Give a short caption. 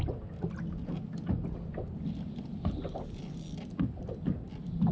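Small waves slapping and knocking against the hull of a bass boat, with scattered sharp knocks and clicks over a steady low hum.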